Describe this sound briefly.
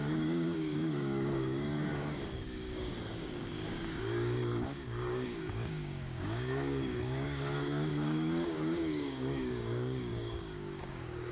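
Youth dirt bike engine revving up and down as it is ridden along a dirt trail.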